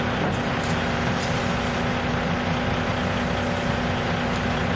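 Heavy diesel engines of a tracked excavator and a dump truck running steadily beside the trench. Near the end the engine note shifts and grows a little louder.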